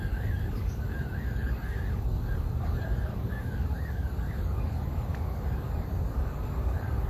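Wind rumbling on the microphone, with a faint wavering whine that rises and falls about three times a second.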